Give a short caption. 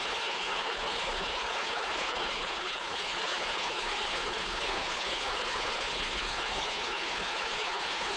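Boeing 777-200ER's twin jet engines running steadily at idle: a constant loud rush with a thin, steady high whine through it.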